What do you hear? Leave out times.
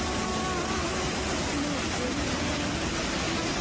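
Steady, loud rush of a fast-flowing river and a large waterfall, with faint voices underneath.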